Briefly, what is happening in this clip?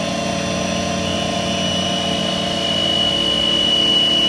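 3D printer's stepper motors whining with several steady tones while it prints a long, thin strip.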